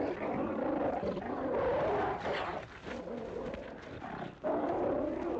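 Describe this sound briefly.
A large hound snarling and growling without a break as it attacks a man, the sound swelling and dipping irregularly.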